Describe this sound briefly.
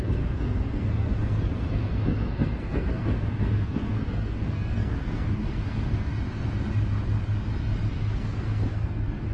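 Double-stack intermodal container well cars of a BNSF freight train rolling past, a steady loud rumble of steel wheels on rail.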